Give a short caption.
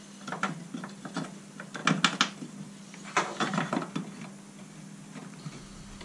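Ratchet wrench clicking as a bolt holding the horn bracket is loosened.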